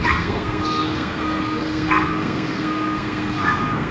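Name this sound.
dog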